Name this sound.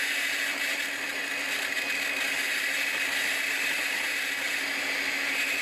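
hand mixer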